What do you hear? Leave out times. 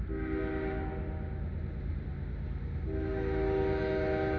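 Canadian Pacific freight train led by GE ES44AC diesel locomotive CP 8845 approaching a level crossing.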